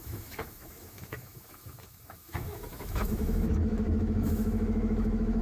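Loaded truck's diesel engine: a low idle rumble with a few clicks, then about three seconds in it revs up to a loud, steady, throbbing drone.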